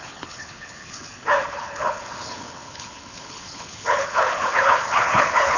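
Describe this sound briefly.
A Kelpie cross working dog barking while herding goats, in repeated runs of quick barks with short pauses between them.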